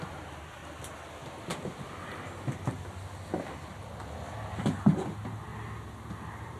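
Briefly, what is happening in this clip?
A few faint, irregular taps, like water dripping.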